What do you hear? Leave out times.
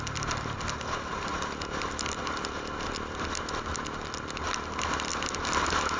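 Honda CB150 Invicta's single-cylinder engine running steadily while riding.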